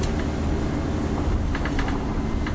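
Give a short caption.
Scania L113CRL bus's rear-mounted 11-litre six-cylinder diesel heard from inside the passenger saloon while the bus drives, its low note rising and falling as it pulls away and changes gear, over road noise. Occasional short rattles and knocks from the bus body.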